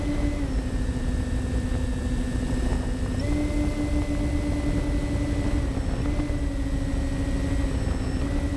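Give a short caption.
Twin electric motors and propellers of a MyTwinDream RC plane, heard from its onboard camera in flight: a steady propeller hum over wind rush on the microphone.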